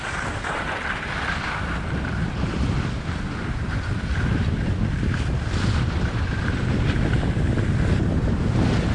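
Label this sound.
wind noise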